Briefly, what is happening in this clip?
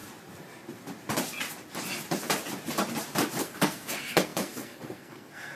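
Punches landing and feet scuffling in a sparring bout.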